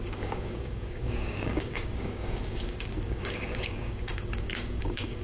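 Light, scattered clicks and taps of small metal folding-knife parts being handled and fitted together, with a screwdriver bit working a small handle screw in the second half.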